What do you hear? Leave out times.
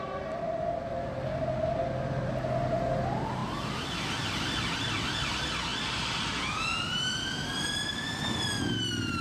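Police car siren on the slow wail.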